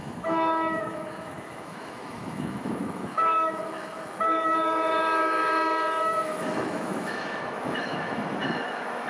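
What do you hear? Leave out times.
NJ Transit locomotive's horn, an uploader-tagged K5LA, sounding in several blasts.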